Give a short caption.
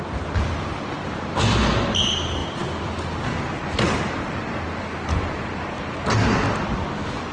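Basketball hitting the hardwood gym floor and the hoop in a series of separate hard bounces that ring through the large gym.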